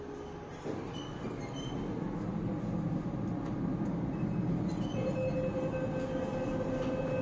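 KONE TMS passenger lift's machinery running: a steady low rumble that slowly builds, joined about four and a half seconds in by a steady hum and a faint high tone as the doors close and the car sets off.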